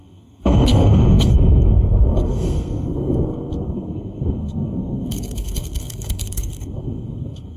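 A cough, set against a sudden loud, deep rumble that starts under a second in and fades slowly over about seven seconds.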